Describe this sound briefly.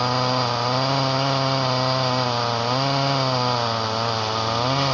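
Husqvarna chainsaw cutting through a large tualang log, its two-stroke engine running at full throttle with the pitch sagging and recovering as the chain bogs in the wood.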